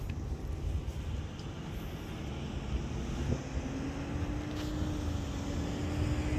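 Low rumble of a passing vehicle, with a steady droning hum coming in about halfway through.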